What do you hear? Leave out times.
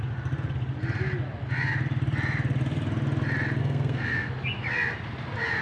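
A steady low engine hum runs throughout.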